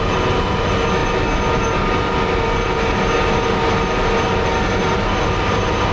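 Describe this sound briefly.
Daimler Ferret Scout Car's Rolls-Royce B60 straight-six petrol engine and drivetrain running under way at road speed, with several steady whining tones that drift slowly in pitch as the speed changes.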